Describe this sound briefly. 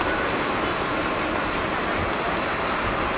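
Boeing 767 jet airliner's engines heard from a distance as it rolls out just after touchdown: a steady rushing roar.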